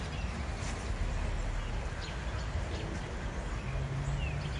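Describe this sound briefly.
Outdoor background noise: a steady low rumble with faint scattered bird chirps.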